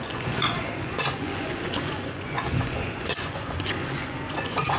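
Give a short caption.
Metal spoon stirring chopped raw mango, garlic cloves and pickle spice mix in a glass bowl: irregular clinks of the spoon against the glass over a soft scraping of the mixture.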